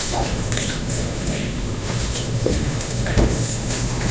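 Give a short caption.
Fingers mixing and kneading rice with masoor dal and vegetable curry on a plate, giving faint, irregular wet squishes and small clicks.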